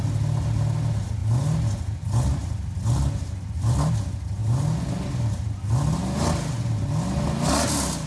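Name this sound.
V8 exhaust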